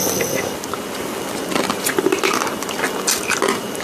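Close-up eating sounds of whole boiled frogs being bitten and chewed: wet mouth sounds with several sharp crackles and crunches, clustered a little past the middle and again near the end.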